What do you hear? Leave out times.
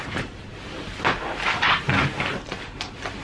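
Large paper poster print rustling and crinkling as it is unrolled and pressed flat into a picture frame by hand, with irregular light taps and knocks from the frame.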